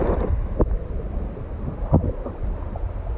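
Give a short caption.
Muffled water sloshing and gurgling around a waterproof action camera held in and just under the surface of a shallow river, with scattered knocks and handling bumps.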